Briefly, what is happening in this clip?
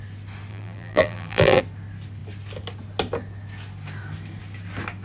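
A few separate sharp knocks and clinks of kitchen containers and utensils being handled.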